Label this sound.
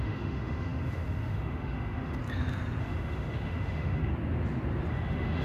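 cat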